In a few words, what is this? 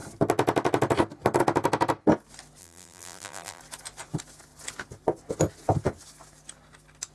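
hammer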